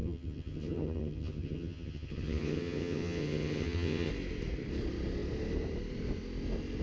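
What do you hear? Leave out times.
Motorcycle engine running under way, its pitch rising and falling with the throttle, with wind rushing over the microphone.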